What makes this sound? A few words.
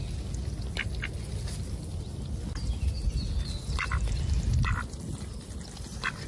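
duck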